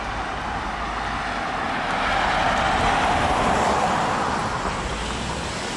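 A car driving past on the road: its tyre and engine noise swells to a peak about halfway through and fades away again, over a low rumble of wind on the microphone.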